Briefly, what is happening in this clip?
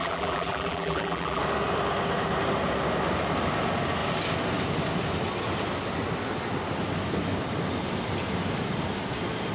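A diesel multiple unit running slowly alongside the platform, its diesel engine rumbling, with wheels clicking over rail joints and squealing.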